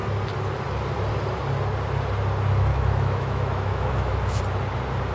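Chevrolet Caprice wagon's V8 idling through Hedman headers and a Magnaflow exhaust, a steady deep burble that swells a little about one and a half seconds in. The exhaust leak is mostly repaired, leaving the note fairly quiet.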